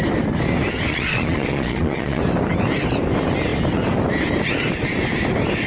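A colony of burrowing parrots calling, many calls overlapping without pause, several each second.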